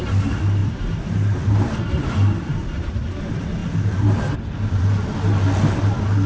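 Ferris stand-on zero-turn mower running while cutting thick overgrown grass: a steady engine drone that swells and dips as the blades meet heavier or lighter grass, with the hiss of the cutting deck over it.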